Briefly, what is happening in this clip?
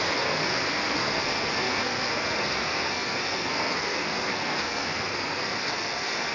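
Steady rushing of river water.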